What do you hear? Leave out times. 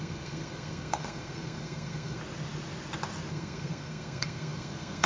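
A metal spoon clinking and scraping against a stainless steel bowl as ravioli are spooned out of it: a few light clicks.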